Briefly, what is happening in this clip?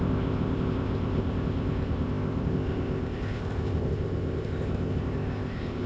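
Quad bike (ATV) engine running steadily under way, its pitch holding even.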